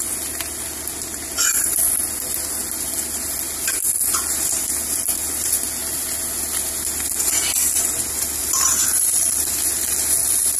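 Eggs sizzling faintly in a frying pan, with a metal fork clicking and scraping against the pan now and then as the eggs are broken up and turned.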